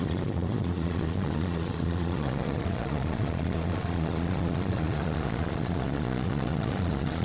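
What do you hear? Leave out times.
Motorcycle engines running at low speed on a rough dirt road, with a steady rumbling noise of riding.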